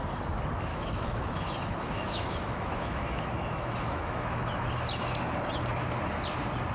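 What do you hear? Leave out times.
Birds chirping, with many short high calls and brief whistles scattered over a steady background of outdoor noise, and a few faint clicks.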